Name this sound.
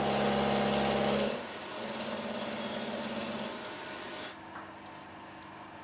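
milling machine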